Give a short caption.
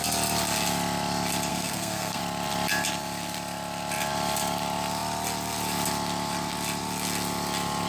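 Petrol brush cutter running as its metal blade cuts dense grass, the engine mostly held at a steady speed with a couple of brief dips.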